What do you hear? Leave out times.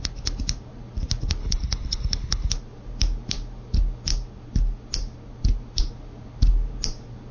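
A bare Akko CS Snow Blue Gray mechanical keyboard switch pressed and released by hand, giving sharp plastic clacks. First comes a run of rapid clacking.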